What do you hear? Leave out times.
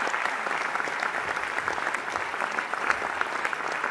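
Audience applauding: many hands clapping in a steady, even patter.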